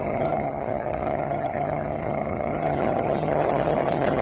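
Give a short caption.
Go-kart engine running at racing pace, heard close up from the kart itself.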